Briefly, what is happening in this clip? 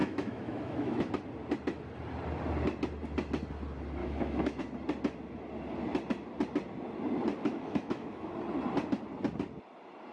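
A State Railway of Thailand passenger train passes close by. First comes a loud, steady drone from the diesel locomotive's engine as it approaches.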